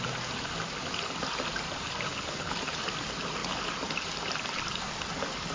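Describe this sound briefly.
Hot-spring water pouring from a spout into a full bath, a steady splashing stream.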